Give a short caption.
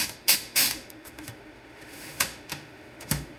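Erika Daro manual portable typewriter being typed on.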